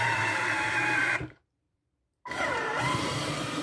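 Vinci hands-free citrus juicer's electric motor running steadily with a whine while pressing oranges. The sound cuts out completely for about a second midway, then comes back with its pitch dipping and rising again before running steady.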